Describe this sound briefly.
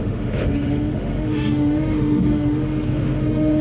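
Bobcat E35 compact excavator's diesel engine running steadily as it moves dirt, with a tone that swells and fades in stretches as the hydraulics are worked, and a few knocks.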